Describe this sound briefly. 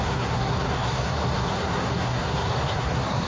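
Outdoor background.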